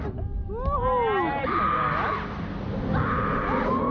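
Drop-tower riders letting out wavering, swooping cries and exclamations, with two short bursts of hissing noise in the second half.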